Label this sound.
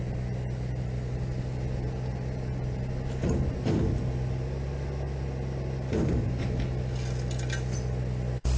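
engine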